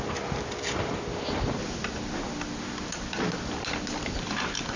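Light metallic clicks and ticks of an Allen key turning a small screw in the metal operating end of a casket lowering device, a few sharp clicks in the second half.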